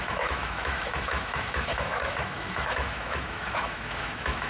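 Metal tongs tossing spaghetti in a skillet, clicking and scraping against the pan in quick irregular strokes, about three or four a second.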